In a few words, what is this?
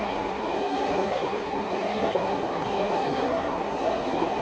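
diesel train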